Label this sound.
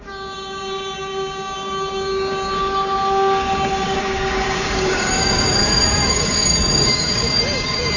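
train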